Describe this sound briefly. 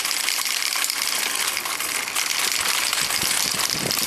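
Steady outdoor background noise.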